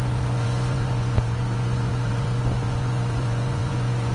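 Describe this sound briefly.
Steady low engine and road drone from inside a car cruising at an even speed, with no revving.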